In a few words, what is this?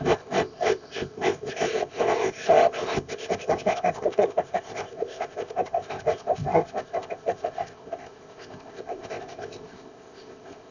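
pastel pencil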